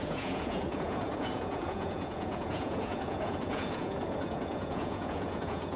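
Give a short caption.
Electric trolley car running along the track, heard from on board: a steady rumble of wheels on rails with fast, even clicking.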